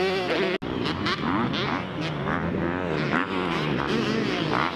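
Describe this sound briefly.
Super Mini dirt bike engine revving hard and easing off over and over.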